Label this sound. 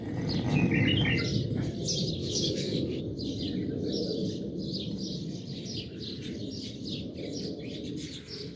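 parrot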